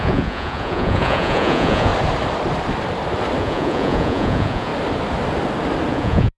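Rough surf surging and breaking against concrete tetrapods and rocks, a steady rushing wash, with wind buffeting the microphone. The sound cuts out for a moment about three-quarters of the way through.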